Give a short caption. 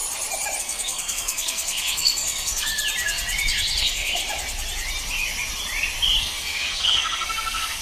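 A dense chorus of many wild birds chirping, whistling and trilling at once, call over call throughout, with a low rumble underneath that swells and fades.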